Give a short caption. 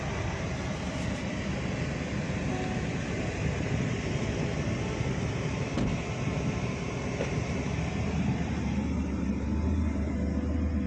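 Car idling, heard from inside the cabin: a steady low engine hum under a hiss.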